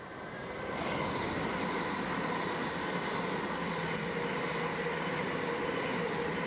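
Stansted Express electric multiple unit running alongside the platform: wheel and motor noise swells about half a second in and then holds steady, with a low hum and a whine over it.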